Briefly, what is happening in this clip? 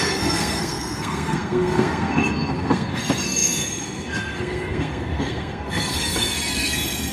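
Loaded freight train of railroad tank cars rolling past close by: a steady rumble of steel wheels on rail, with short high-pitched wheel squeals coming again and again throughout.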